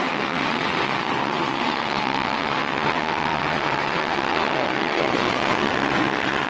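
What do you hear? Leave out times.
Road traffic on a two-lane street.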